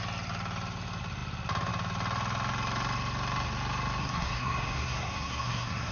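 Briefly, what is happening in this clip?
418cc single-cylinder air-cooled Chinese diesel engine running on its first start, its note shifting a few times.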